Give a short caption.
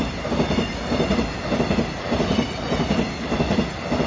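Loaded cement freight train of bulk hopper wagons passing close, its wheels clacking over the rail joints in a steady rhythm, with a level-crossing warning bell ringing.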